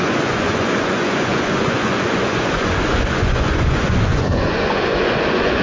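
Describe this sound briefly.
Small stream's water rushing over rocks in a steady hiss.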